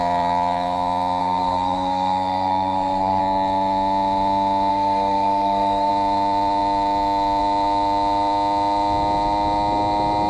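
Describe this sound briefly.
Two-stroke 80cc-class motorized-bicycle kit engine (AF80 crank, 49 mm cylinder) running under way at high revs.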